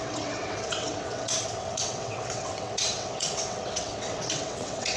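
Close-up eating sounds: a person chewing crispy fried tempeh with sambal, making irregular sharp crunches and mouth clicks, about seven in all, over a steady low hum.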